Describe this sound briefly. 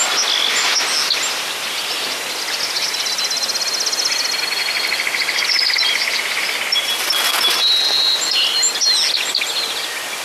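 Wild birds singing and chirping over a faint outdoor background, with repeated high trills and short chirps throughout.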